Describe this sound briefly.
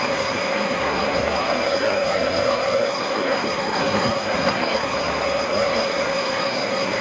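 Vax Platinum Power Max upright carpet washer running, a steady high motor whine.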